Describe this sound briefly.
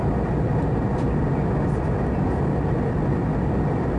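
Airbus A320 cabin noise at a window seat in flight: a steady rush of jet engines and airflow.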